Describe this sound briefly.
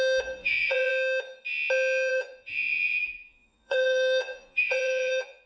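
Fire alarm horns, a System Sensor low-frequency horn and a Gentex Commander 3 set to mechanical horn, sounding in the temporal-three evacuation pattern.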